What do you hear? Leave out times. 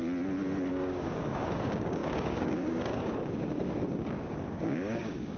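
Several motor vehicle engines running at once, their pitch rising and falling as they rev or pass.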